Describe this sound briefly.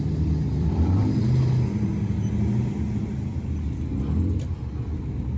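Car engines running as cars move slowly across an asphalt lot.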